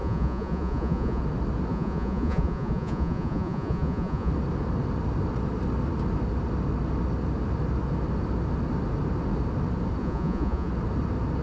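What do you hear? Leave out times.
Airbus A320 cabin noise at cruise: a steady rush of airflow and jet engine drone, heavy in the low end, with faint steady high tones.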